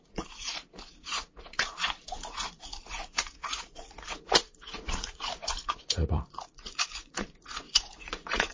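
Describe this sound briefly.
Close-miked chewing of crunchy fried food: a dense, irregular run of crisp crunches as the batter breaks between the teeth.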